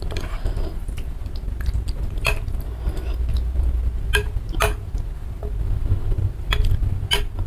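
A metal spoon and fork clink against a bowl of meatball soup as the food is mixed. There are five sharp clinks, two close together in the middle and two more near the end, with softer scraping between them.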